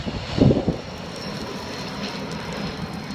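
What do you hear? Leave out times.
A Flybe airliner's engines running on the runway: steady engine noise with a high whine.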